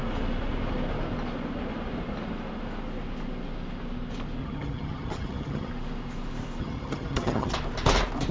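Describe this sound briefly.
A rear-loading refuse truck's diesel engine runs at a steady note, rising to a higher steady note while the bin lift works.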